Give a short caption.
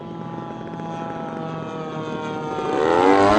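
Engine of a large-scale RC warbird making low passes.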